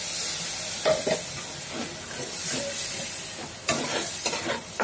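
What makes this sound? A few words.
sizzling pan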